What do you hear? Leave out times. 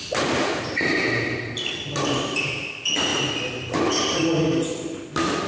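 Badminton rally.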